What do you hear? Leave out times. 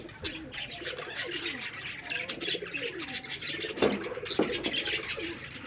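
Many birds calling at once: low, gliding cooing calls under a busy, continuous chirping.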